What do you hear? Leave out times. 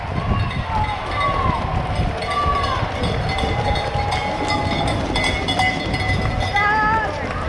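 A runner's footfalls and the jostling of a carried camera while running a road mile on wet pavement. Short shouts from spectators come and go.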